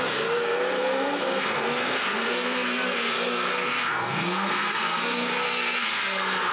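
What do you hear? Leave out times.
First-generation Ford Mustang coupe doing burnout donuts: its engine revs up and down again and again under load while the rear tires spin and squeal on the asphalt.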